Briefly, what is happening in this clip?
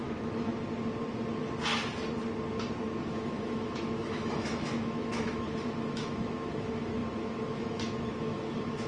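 Steady mechanical hum, like a motor or fan running, with a few sharp clicks and knocks scattered through it.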